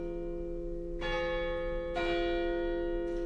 Chaumont-Gistoux, Belgique - Chaumont bells
Small recording of the Chaumont bells at five.
15 August 2016, 16:59